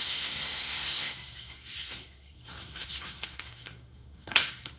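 Hose spray nozzle hissing for about a second and a half as it rinses aquarium canister-filter media. Then wet rubbing and handling of the plastic filter trays, with a sharp click about four and a half seconds in.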